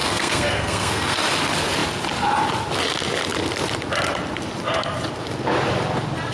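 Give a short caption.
Irregular rustling and crackling of leaves and grass, in quick short bursts of varying loudness.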